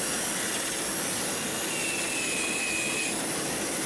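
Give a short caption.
Corded electric drill spinning a wire cup brush against a metal roof drain bowl, scouring off rust: a high, steady motor whine over a rough scrape.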